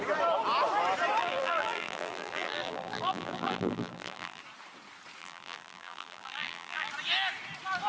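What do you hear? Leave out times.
Shouting and calling from footballers on the pitch, several indistinct voices overlapping.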